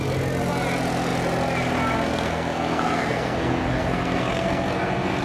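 Small-tire no-prep drag car's engine running hard at high revs as it accelerates down the track, a loud steady tone that holds its pitch.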